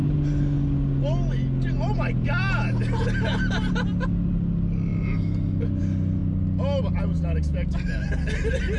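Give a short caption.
Whipple-supercharged 1,100 hp Ford F-150 heard from inside the cab: running at a steady cruise.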